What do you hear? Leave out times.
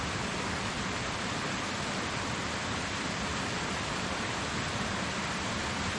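Waterfall: water falling and splashing in a steady, even rush.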